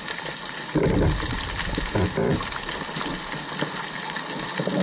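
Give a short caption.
Underwater ambience picked up by a camera held below the surface: a steady hiss of the sea.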